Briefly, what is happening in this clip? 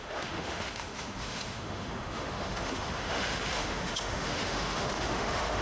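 Rowing double scull approaching: oars working the water and the hull's wash, growing louder as the boat nears.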